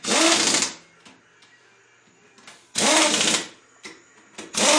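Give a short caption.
Pneumatic impact wrench hammering lug nuts onto a wheel.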